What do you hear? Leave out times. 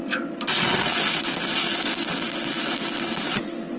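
Stick welding arc crackling and sizzling as short tack welds are laid with 2 mm OK 48 (7018) rods from a Migatronic Focus Stick 160 welder.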